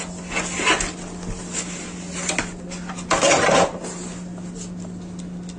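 Hands handling a folded plastic smartphone gimbal: light knocks, clicks and rubbing, with the loudest clatter about three and a half seconds in as it is grabbed and lifted.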